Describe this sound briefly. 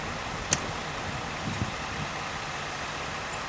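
Steady low hum of idling vehicles in a stopped line of traffic.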